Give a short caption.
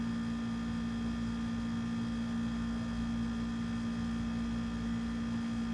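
Panasonic air conditioner running with a steady electrical hum.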